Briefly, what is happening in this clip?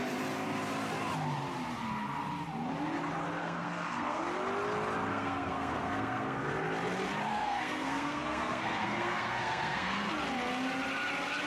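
Audi A4 saloon drifting on smoking tyres.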